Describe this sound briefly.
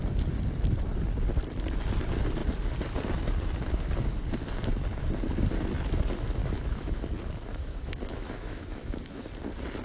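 Wind buffeting a chest-mounted action camera's microphone during a fast mountain-bike descent on a snowy road, over the rush of the tyres, with a few sharp clicks from the bike.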